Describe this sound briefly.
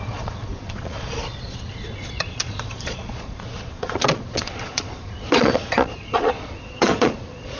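Metal hand tools (spanners and a socket ratchet) clinking and knocking as they are handled and set down in a car's engine bay.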